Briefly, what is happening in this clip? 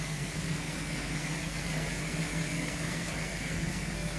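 Stainless-steel drum vegetable washing machine running: a steady machine hum under the hiss of water spraying from its nozzles into the drum.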